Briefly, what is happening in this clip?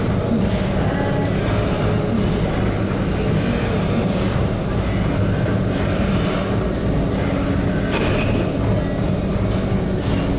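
Seated cable row machine in use.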